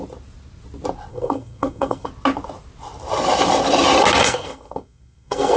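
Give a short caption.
Plastic toy railway bridge parts (a Plarail small iron bridge's red truss, yellow piers and blue rails) being handled and fitted together: irregular clicks, taps and plastic-on-plastic rubbing.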